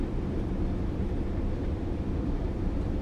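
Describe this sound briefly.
SANY 6x4 dump truck's diesel engine running under way, heard from inside the cab together with road and tyre noise as a steady low drone.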